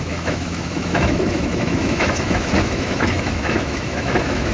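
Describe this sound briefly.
Heavy diesel earthmoving machinery running steadily, with scattered knocks and clatter of tipped stone and rock.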